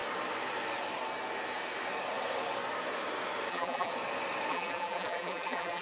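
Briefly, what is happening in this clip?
Hand-held hair dryer blowing steadily on its low, cool setting, pushing wet acrylic paint across canvas in a Dutch pour.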